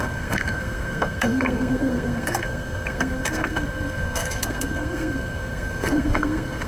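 Welding machine switched on and idling with a steady high whine, while metal is handled with scattered clicks and taps as the electrode holder and a steel bar are set in place; a low wavering hum comes and goes.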